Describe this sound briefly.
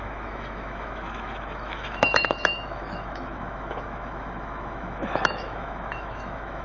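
Steel lifting hooks clinking against a site container's corner fitting as they are hooked on: a few sharp metal clinks with a short ring.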